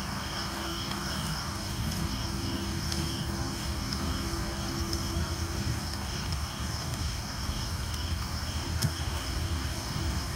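Insects chirping in a steady rhythm of about two chirps a second, over a constant high-pitched insect drone. Underneath are faint, soft sounds of hands kneading wet clay on a flat stone.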